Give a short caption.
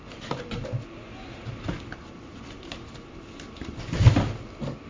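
Cats scratching and scrabbling at a cardboard box: irregular bursts of scraping and rustling with quiet gaps between.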